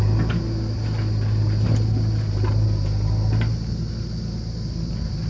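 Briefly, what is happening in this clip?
Diesel engines running steadily at idle: tractors waiting beside a JCB 3DX backhoe loader as it loads soil into a trolley.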